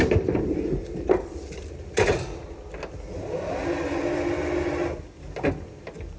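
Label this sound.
paper cutter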